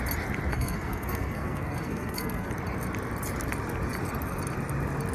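Wind rumbling on a handheld phone's microphone over outdoor street noise, with a few faint light clicks.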